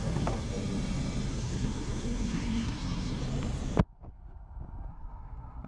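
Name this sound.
train door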